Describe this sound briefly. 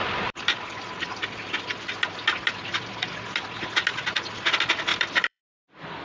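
Knife chopping boiled eggs on a plate.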